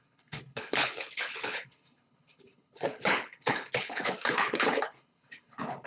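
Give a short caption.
Upper Deck Ice hockey card pack wrappers crinkling and tearing open in repeated bursts, with small clicks and rustles of the cards being handled between them.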